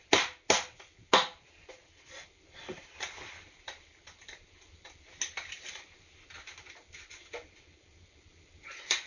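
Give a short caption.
Trowel scraping thinset mortar across the back of a floor tile, with irregular clicks and knocks as the tile is handled and set down in clusters.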